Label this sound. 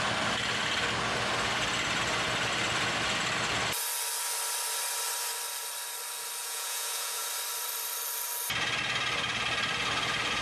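milling machine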